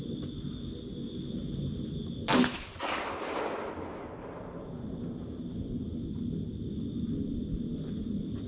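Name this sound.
rifle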